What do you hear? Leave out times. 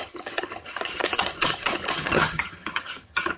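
Small clicks and plastic rattling as a T20 Torx screwdriver undoes the screws of a Poulan chainsaw's plastic top cover and the cover is worked loose by hand. The sounds come in irregular clusters with short pauses.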